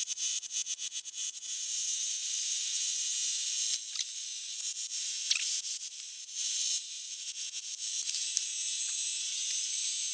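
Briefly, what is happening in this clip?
Clinks and clatter.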